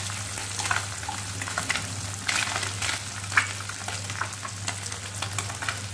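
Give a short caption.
Small fish frying in hot oil in a kadhai: a steady sizzle with frequent crackles. A wooden spatula stirs and turns the fish. A steady low hum runs underneath.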